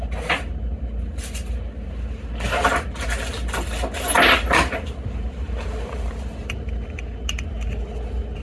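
Handling sounds from a brass ball-bearing door hinge held in the hand: short rustles and scrapes, loudest about four and a half seconds in, then a few light clicks near the end as the finial tip is brought onto the top of the hinge barrel. A steady low hum runs underneath.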